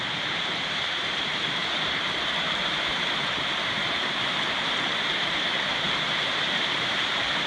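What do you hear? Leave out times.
Fast-flowing creek running high and muddy with rain: a steady, even rush of water.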